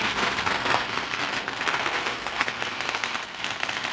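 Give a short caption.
Strings of firecrackers going off non-stop: a dense, rapid crackle of many small bangs blurring together.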